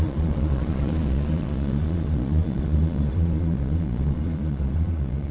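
Steady low rumble of a car driving on an expressway, tyre and engine noise heard from inside the cabin.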